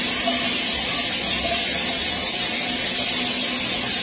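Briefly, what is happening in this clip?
Steady low hiss of indoor room tone with a faint hum.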